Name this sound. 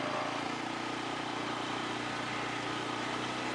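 ATV engine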